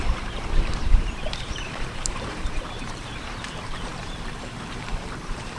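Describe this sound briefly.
Water lapping against a small aluminium fishing boat's hull.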